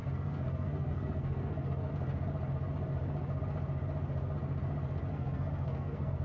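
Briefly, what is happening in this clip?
A large engine running steadily at constant speed: an even, unchanging low hum.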